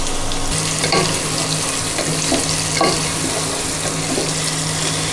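Sliced onions sizzling in hot oil in a nonstick pot, stirred with a wooden spatula. There are two short knocks about one second and three seconds in.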